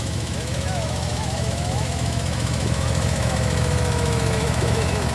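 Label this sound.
miniature train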